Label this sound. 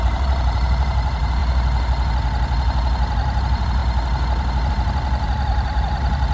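motorcycle engine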